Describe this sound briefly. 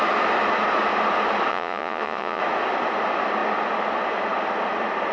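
A freight train of hopper wagons rolls away on the line. Its wheels and track give a steady rushing noise that slowly fades as it recedes.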